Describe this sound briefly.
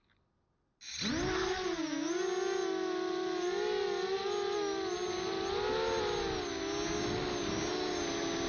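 Racing quadcopter's electric motors and propellers whining, heard from on board, the pitch rising and falling over and over with the throttle.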